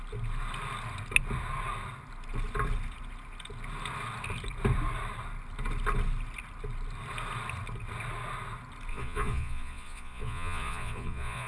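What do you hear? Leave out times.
Single scull being rowed at a steady low rate of about 17-18 strokes a minute.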